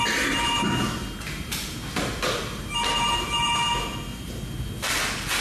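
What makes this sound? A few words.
telephone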